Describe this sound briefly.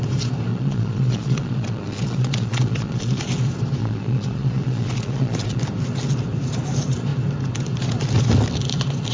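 Photocards and their clear plastic sleeves rustling and crinkling as they are handled.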